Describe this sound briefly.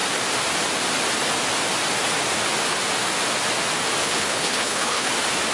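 Small waterfall cascading down a rock face and splashing over boulders: a steady, even rush of falling water.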